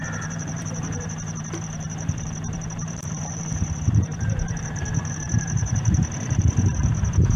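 An insect's high, rapidly pulsing trill, steady and unbroken, cutting off suddenly near the end. Underneath are a low steady hum in the first half and some low rumbling in the second.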